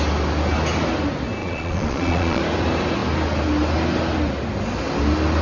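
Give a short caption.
Forklift engine running and revving up and down as it works, with a couple of short high beeps.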